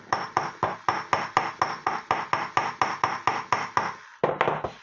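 A small hammer rapidly tapping a bent steel wire against a metal block to straighten it: even, ringing metallic taps, about four or five a second, stopping about four seconds in after a few last taps.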